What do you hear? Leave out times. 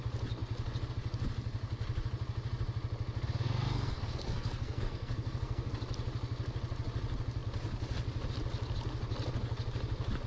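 Suzuki GSX-S150's single-cylinder engine running steadily as the bike is ridden along a rough dirt track, heard from the rider's seat, with scattered knocks and rattles as it goes over the bumps.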